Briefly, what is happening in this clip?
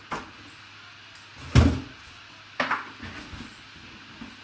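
A box holding a full-size football helmet being handled and opened: a few knocks and scrapes.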